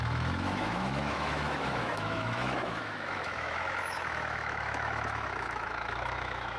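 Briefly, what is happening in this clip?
Land Rover 110's V8 engine working at low speed as the vehicle crawls over rocks.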